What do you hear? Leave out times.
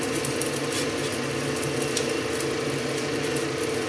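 A steady whirring motor hum over a large stainless-steel pot of water at a rolling boil, with a few faint ticks.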